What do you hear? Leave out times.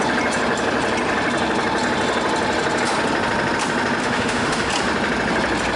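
Yanmar walk-behind tiller's L60 single-cylinder air-cooled diesel engine running steadily.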